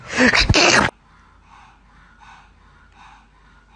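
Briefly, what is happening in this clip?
A pug's noisy breathing.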